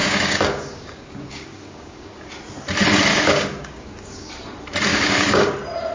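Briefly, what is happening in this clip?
Industrial sewing machine stitching in four short runs.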